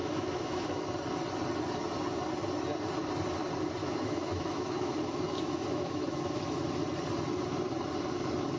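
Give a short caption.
Battered green chillies deep-frying in a kadai of hot oil over a gas burner: a steady sizzle and burner roar with a constant hum, broken by a few faint pops.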